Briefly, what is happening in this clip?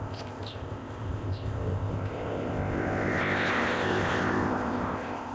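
A vehicle driving past on the street.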